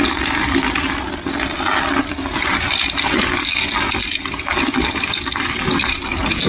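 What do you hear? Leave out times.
Bicycle riding on studded tyres.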